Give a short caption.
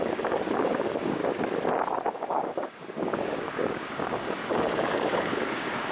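Wind buffeting the camera's microphone in uneven gusts.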